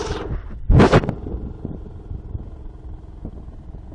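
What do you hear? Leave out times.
A scooter engine on a homemade tractor cultivator running steadily as it tills soil.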